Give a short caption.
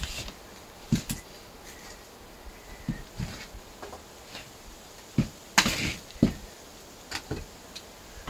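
Scattered light knocks and bumps of wood as a frame of wooden slats is handled and fitted into a window frame, to be tapped tight.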